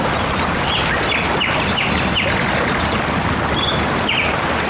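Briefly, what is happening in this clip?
Several songbirds chirping and trilling on and off over a faint, steady hiss.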